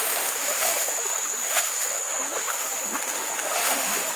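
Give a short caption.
Several people wading knee-deep up a shallow stream: continuous sloshing and splashing as legs push through the water.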